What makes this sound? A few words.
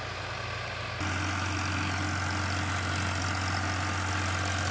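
tractor engine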